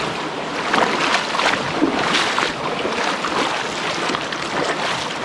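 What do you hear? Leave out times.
Stream water rushing and splashing, a steady noise broken by irregular small splashes.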